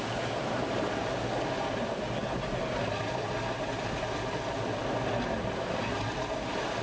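Steady rumbling and rushing noise of an IMOCA 60 ocean-racing yacht under way, heard from its cabin hatch.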